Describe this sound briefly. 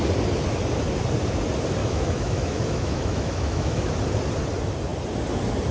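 Waterfall on a river.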